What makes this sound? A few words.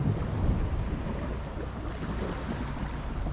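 ocean waves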